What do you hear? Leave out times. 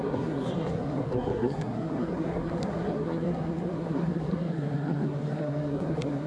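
Diesel railcar pulling away from a station, heard from inside the passenger car: a steady engine drone under power with running noise, growing gradually louder as the train picks up speed.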